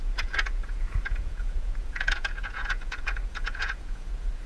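A small metal fitting at the transom of a Yamaha AR210 jet boat being worked by hand: a few light clicks, then a quick run of about seven clicks a second for a couple of seconds, like a ratchet or threads being turned.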